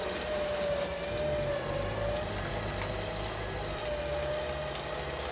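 Car engine running hard under load as a stuck SUV is towed out of deep mud. It gives a steady whine that wavers slightly in pitch over a low rumble.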